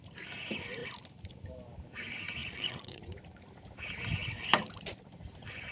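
Spinning fishing reel being wound in short bursts, one about every second and a half, as a hooked fish is reeled up. A single sharp knock about four and a half seconds in.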